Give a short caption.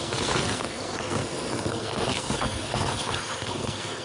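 Vacuum cleaner running with its wand in a pile of sequins, glitter and confetti on carpet: a steady rushing hiss with many quick clicks and rattles as the pieces are sucked up the tube.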